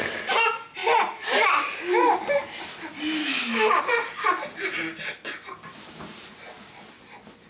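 A baby laughing along with an adult, loudest in the first half and dying away toward the end.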